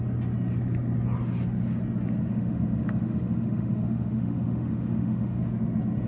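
A steady low mechanical hum that holds an even pitch, with a few faint clicks.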